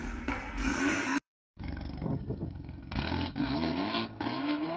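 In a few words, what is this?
car exhaust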